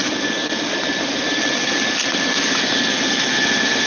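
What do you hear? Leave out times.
Footsteps crackling through dry leaf litter.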